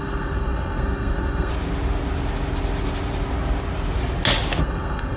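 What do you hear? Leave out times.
Seasoning shaken from a shaker bottle over floured meat: a quick run of faint, fine rattling ticks.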